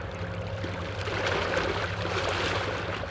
Sürther Leinpfad, Köln, Germany - The humming engine of a barge passing.
Recording a barge passing by, the engine humming as it goes.
(Rode NTG-2, Sound Devices MM-1, Zoom H5)